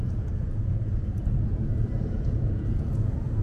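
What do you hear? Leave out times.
Steady low rumble of street traffic, with a few faint ticks over it.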